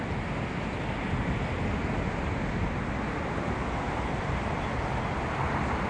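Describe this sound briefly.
Steady outdoor city street noise: traffic running by.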